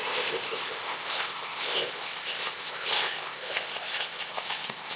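An insect trilling steadily at a high pitch in a fast, even pulse, with a few faint short calls in the background.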